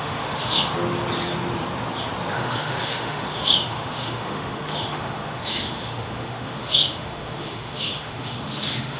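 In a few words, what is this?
bird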